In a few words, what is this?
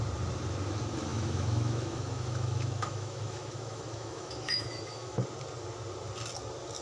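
cutlery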